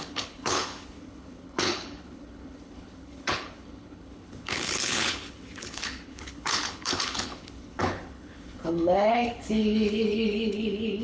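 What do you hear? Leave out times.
A deck of tarot cards being shuffled and cut by hand.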